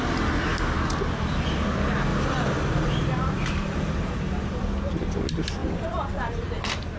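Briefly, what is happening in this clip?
Steady street-traffic rumble with indistinct voices in the background, and several sharp clicks from a camera gimbal's arms being handled and locked.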